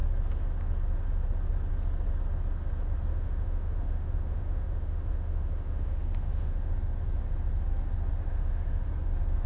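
Steady low rumble of a semi truck's diesel engine idling, heard from inside the cab, with a few faint clicks.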